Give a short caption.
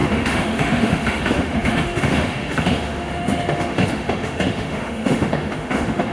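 Passenger express hauled by a Siemens Husarz (EU44) electric locomotive passing.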